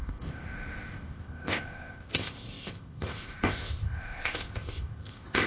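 Masking tape and card being handled on a wooden desk: tape pulled off its roll and pressed down along a card edge, and card pieces set down and slid aside, in a few short rustles and taps.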